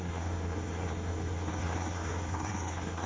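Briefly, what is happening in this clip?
Borewell drilling rig running steadily while drilling down a rod, a loud low drone with a hiss over it that shifts in strength a few times.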